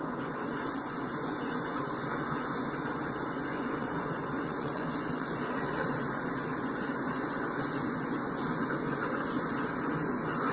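Empty ballast hopper cars of a freight train rolling past: a steady rumble and rail noise without distinct clacks.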